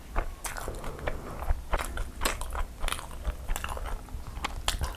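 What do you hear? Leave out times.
Close-miked chewing of a mouthful of chicken biryani rice eaten by hand.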